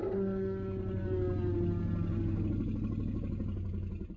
Dinosaur Roars and Growls V2
Animal, Tyrannosaurus, Growl